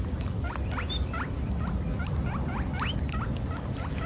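A quick series of short, rising squeaky chirps, two or three a second, over a steady low rumble.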